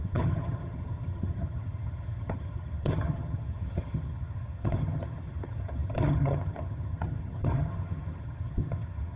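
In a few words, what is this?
fireworks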